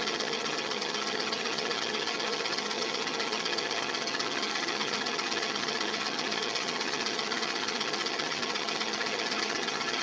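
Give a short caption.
Film projector running, with a steady rapid mechanical clatter over a constant hum.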